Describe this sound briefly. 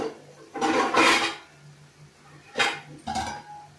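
A metal utensil clattering and scraping against a cooking pan in five short, irregular bursts.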